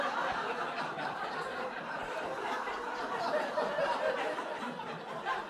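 Audience laughing in a comedy club, the laughter slowly fading.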